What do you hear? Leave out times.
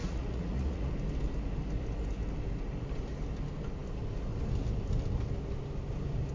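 Car driving on a snow-covered road, heard from inside the cabin: a steady low rumble of engine and tyres on snow.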